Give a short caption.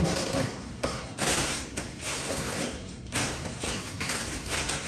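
A basenji puppy dragging and shaking a long torn white sheet on a laminate floor: repeated bursts of crinkly rustling, with light taps from its paws and claws.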